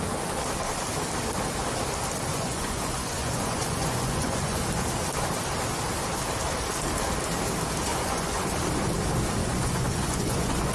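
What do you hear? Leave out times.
Steady rain, an even hiss of falling drops.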